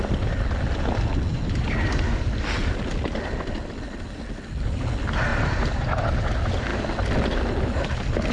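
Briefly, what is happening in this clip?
Mountain bike riding down a dirt trail: wind buffeting the microphone, tyres rolling over dirt and rock, and frequent knocks and rattles from the bike.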